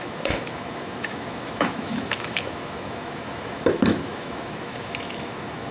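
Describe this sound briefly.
A metal pocket watch case being handled, opened and closed: scattered sharp clicks and taps.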